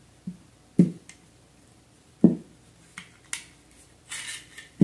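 Scattered soft knocks and clicks from a hand-held manual staple gun being handled against a padded chair seat, the firmest about a second in and halfway through, with a brief rustle of fabric a little past four seconds.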